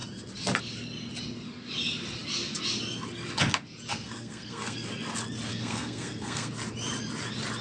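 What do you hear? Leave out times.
Small laminating roller worked back and forth over epoxy-wetted fibreglass cloth to saturate it and press out air.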